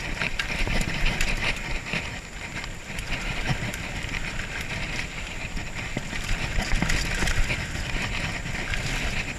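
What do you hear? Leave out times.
Mountain bike ridden fast down a dirt forest trail: the tyres rolling and the bike rattling.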